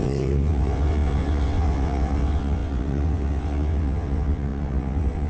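Road noise inside a moving car's cabin: a steady low rumble from the engine and tyres, with a faint steady hum that fades out about five seconds in. A brief noise at the very start is the loudest moment.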